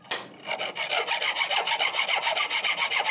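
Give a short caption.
Wooden frame saw (bow saw) cutting tenon cheeks in a wooden board with quick, steady strokes, in four long runs broken by short pauses.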